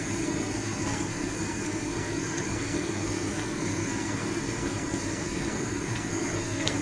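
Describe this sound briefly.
Steady whirring hum and hiss of a kitchen fan running over the stove.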